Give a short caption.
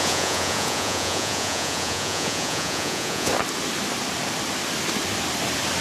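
Waterfall: a steady rush of falling water.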